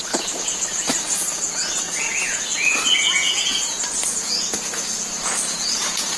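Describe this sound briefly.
Steady high-pitched insect drone, with scattered bird chirps and a few light taps.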